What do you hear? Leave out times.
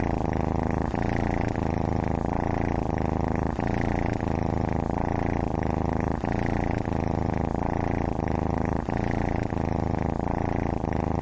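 Domestic cats purring.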